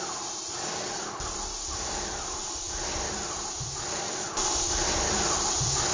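Airless paint sprayer spraying primer: a steady, high hiss from the spray gun. It breaks off briefly about a second in and is louder from about four and a half seconds in.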